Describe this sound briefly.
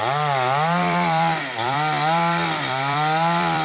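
Chainsaw cutting through a thick log, running continuously.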